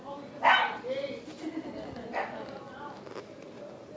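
A puppy giving a short, loud yip a little under a second in, followed by softer whining and a second, weaker yelp later on.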